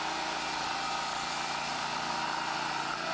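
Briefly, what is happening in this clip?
Small petrol engine of a swing blade sawmill running steadily and driving the circular saw blade.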